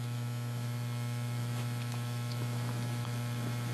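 Steady low electrical mains hum, with a few faint ticks in the second half.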